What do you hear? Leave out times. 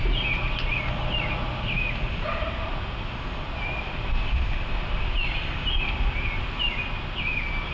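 Small birds chirping and twittering over and over, in short quick calls.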